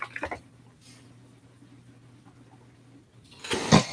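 A few faint computer-keyboard keystrokes at the start as a command is finished, then very quiet room tone with a faint low hum. A brief, louder rush of noise comes just before the end.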